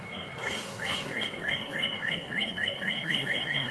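A songbird singing a fast, even series of repeated notes, each a quick upward slur followed by a short higher note, about four a second, starting just after the beginning, over a steady low background hum.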